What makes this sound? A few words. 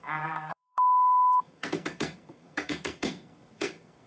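censor bleep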